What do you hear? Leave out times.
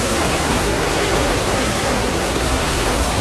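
Heavy surf from a huge crashing wave.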